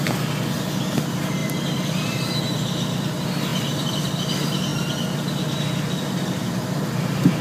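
Steady low hum of a car idling and creeping in slow traffic, heard from inside the cabin, with a short knock near the end.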